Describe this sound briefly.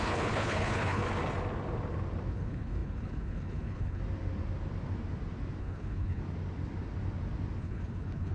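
Walk-behind floor scrubber with a steady low hum.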